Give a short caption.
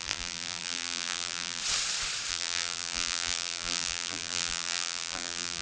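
Onions, tomato pieces and ginger-garlic paste sizzling as they fry in oil in an earthen clay pot, a steady hiss, while a spatula stirs them and scrapes the pot, giving a few sharp clicks.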